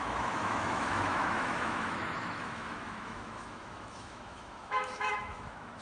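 A car passes along the street, its sound rising and then fading away. About four and a half seconds in, a car horn gives a short toot.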